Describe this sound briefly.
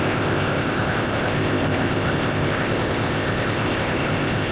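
New Holland farm tractor's diesel engine running steadily at idle, with no change in revs.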